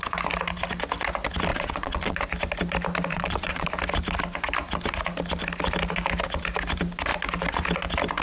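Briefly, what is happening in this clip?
Continuous typing on a NIZ x87 tenkeyless keyboard with electro-capacitive, Topre-style switches.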